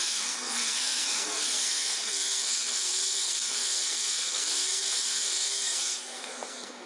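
Electric drill running at speed with a thin bit, boring holes through a thin clear plastic bottle; the motor cuts out briefly just after the start, then runs until it stops about six seconds in.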